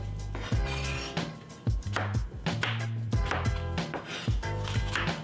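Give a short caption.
Chef's knife chopping peeled potatoes on a white plastic cutting board.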